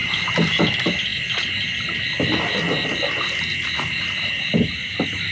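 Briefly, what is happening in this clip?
Dense night chorus of insects, a steady high pulsing trill, with frogs calling underneath.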